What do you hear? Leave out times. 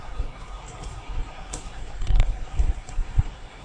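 Typing on a computer keyboard: irregular keystrokes, clicks at an uneven pace, over a faint steady electrical hum.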